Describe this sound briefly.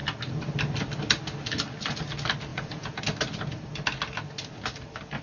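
Typing DOS commands on a computer keyboard.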